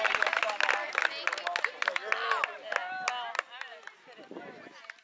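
A group of teenage girls chattering and calling out, with scattered sharp claps, dying down about three and a half seconds in.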